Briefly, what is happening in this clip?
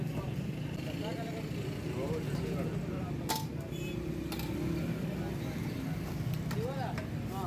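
Roadside street noise: running vehicle engines and a low hubbub of voices, with a few short sharp clicks, such as a steel ladle knocking against a steel cooking pot.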